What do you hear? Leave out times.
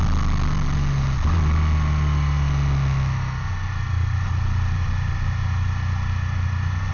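Motorcycle engine heard from an onboard camera at track speed.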